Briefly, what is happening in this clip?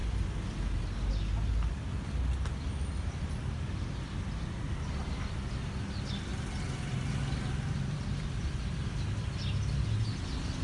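Street traffic noise: a steady low rumble of cars and motorbikes passing on a city road.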